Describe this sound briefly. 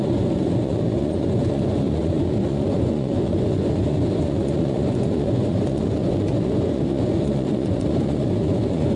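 Steady cabin noise of an Embraer 190 airliner in flight, a low even rush of its two CF34 turbofans and the airflow heard from a seat over the wing. A few faint ticks come through, mostly in the later part.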